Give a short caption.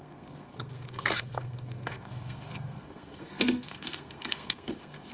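Paper envelopes and card-backed sticker sheets handled by hand: irregular crisp rustles, slides and light taps of paper and card, in bursts with short pauses and a few sharper taps.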